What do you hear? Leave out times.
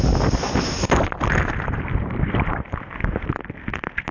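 Rushing whitewater, growing louder as a kayak runs up to the lip of a waterfall.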